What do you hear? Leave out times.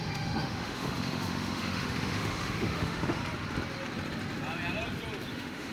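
City street ambience: people's voices mixed with passing traffic and a steady low engine hum.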